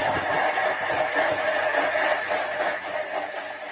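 Thermomix TM6 grinding coffee beans with cardamom seeds at speed 8: a loud, steady whirring grind that eases off somewhat near the end.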